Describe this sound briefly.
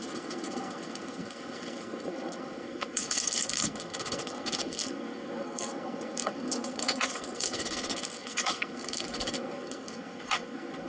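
Irregular sharp clicks and rattles of spray-paint work, from spray cans and a crumpled plastic bag being handled, over a steady low hum.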